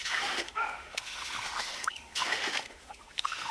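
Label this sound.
water pouring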